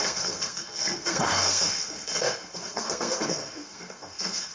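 Large cardboard box being turned over and shifted on a wooden table: rustling and scraping of the cardboard, with a loud bump about one and a half seconds in and a smaller one about a second later.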